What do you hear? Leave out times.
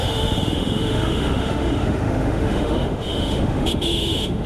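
Motorcycle riding off-road, its engine running under a steady rumble of wind and road noise.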